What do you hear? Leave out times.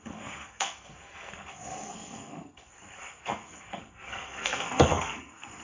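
Irregular knocks, scrapes and short squeaks as a bagless canister vacuum cleaner's floor nozzle, hose and canister are handled and moved over a laminate floor, with no steady motor noise.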